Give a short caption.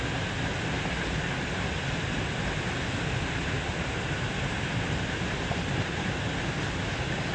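Steady, even rumbling noise of a train running, with no distinct wheel clatter.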